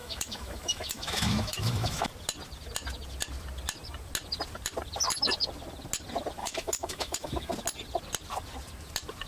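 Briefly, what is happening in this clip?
A hand hammer tapping a small steel chisel, cutting a decorative pattern into a steel axe blade on a stake anvil.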